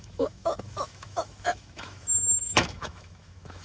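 A few quick scuffing steps, then a single sharp knock about three quarters of the way through: a wooden field gate swinging shut against its post. A low steady rumble runs underneath.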